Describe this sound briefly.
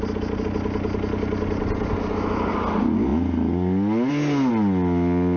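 Aprilia RS 125's two-stroke single-cylinder engine under full-throttle acceleration.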